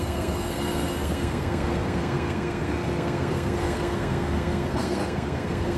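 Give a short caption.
Ultrasonic plating bath in operation: a loud, steady hiss over a low hum.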